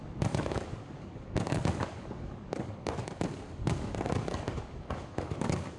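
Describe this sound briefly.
Fireworks display.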